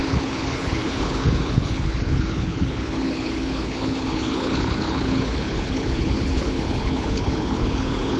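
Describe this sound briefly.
Engines of ambulance vans running at low speed as a column of ambulances moves off. A steady, continuous engine drone.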